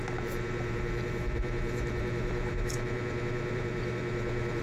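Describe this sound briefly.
A steady hum of several fixed tones throughout, with soft chewing of a sticky rice cake and a few faint clicks.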